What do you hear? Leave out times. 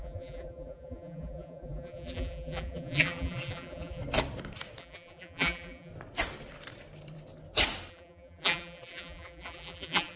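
Light scattered clicks and taps as soft clay discs are picked off a plastic sheet and dropped onto slime, over a faint steady hum.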